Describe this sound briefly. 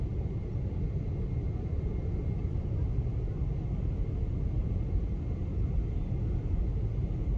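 Jet airliner cabin noise: the steady rumble of engines and airflow heard from a passenger seat.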